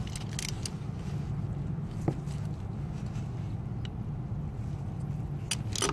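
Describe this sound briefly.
Hand tools clicking and clinking against metal in short, scattered bursts as a ratchet and deep socket work at the glow plugs of a Sprinter's diesel engine, over a steady low hum.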